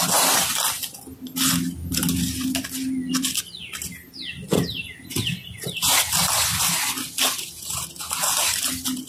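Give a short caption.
Plastic fan rake scraping and rustling through dry dead leaves and soil in a flower bed, in many short, irregular strokes.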